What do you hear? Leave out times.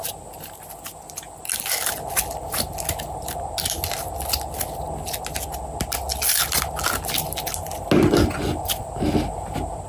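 Glossy slime being pulled out of a plastic tray and squeezed by hand, giving a run of sticky crackles and small pops.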